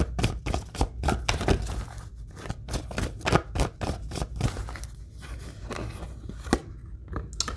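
Tarot cards being shuffled by hand: a run of quick, soft, irregular card clicks and flicks, a few each second.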